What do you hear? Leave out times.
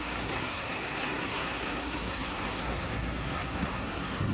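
Outdoor street ambience: a steady rumble of motor vehicles.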